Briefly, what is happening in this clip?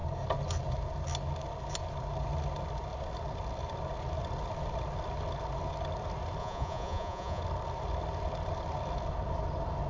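Steady rumble of a bicycle rolling over pavement, tyre and wind noise picked up by a GoPro mounted on the handlebars, with a few sharp clicks and rattles scattered through it.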